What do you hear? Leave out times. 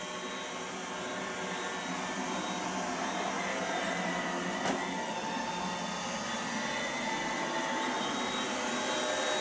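Robot vacuum cleaner running.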